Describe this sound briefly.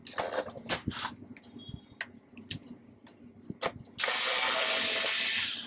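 Clicks and knocks of the plastic clock case being handled on the bench.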